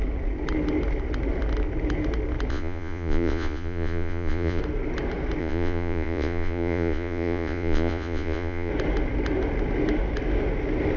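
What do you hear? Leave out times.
Steady rolling road noise and wind on the microphone from a vehicle moving along a street: a constant low rumble with many small ticks and knocks from the road surface.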